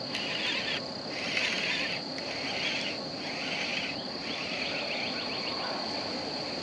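Insects calling: a steady high-pitched buzz with a raspy call repeating about once a second, and a quick trill about four seconds in.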